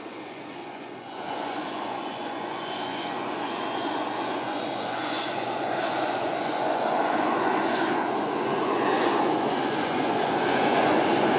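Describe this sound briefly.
A McDonnell Douglas MD-83 freighter's two rear-mounted Pratt & Whitney JT8D turbofans spooling up to takeoff power.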